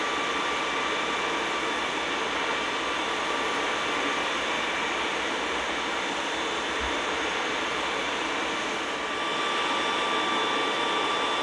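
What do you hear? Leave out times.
Aircraft turbine engines running steadily: a continuous whine of several steady tones over a rushing hiss.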